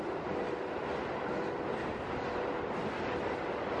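Steady train noise at an underground subway platform: a continuous rumble with a faint tone that comes and goes.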